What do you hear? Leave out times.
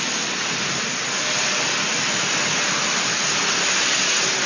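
A steady hiss of background noise with faint, indistinct voices talking in the room.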